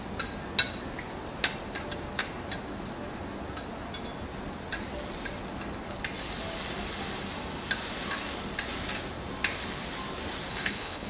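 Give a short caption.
Food sizzling on a flat steel griddle, with sharp clicks and scrapes of metal spatulas striking the plate.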